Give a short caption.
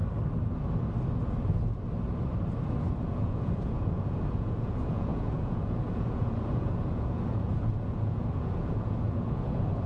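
Steady engine and road noise of a Vauxhall Agila driving along, heard from inside the car's cabin.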